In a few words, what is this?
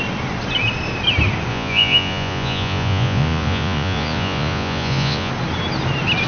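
bird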